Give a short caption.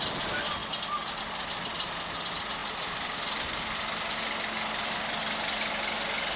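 Engine of a First World War army lorry running as the lorry drives slowly, with people's voices around it.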